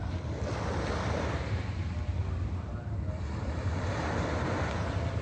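Small waves washing onto the beach in two swells, about a second in and again near the end, with wind rumbling on the microphone.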